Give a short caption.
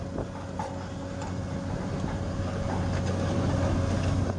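Hyundai Robex 290LC-3 long-reach excavator's diesel engine running under load with its hydraulics working as the long boom is raised, lowered and swung: a steady low drone with a whine that comes and goes.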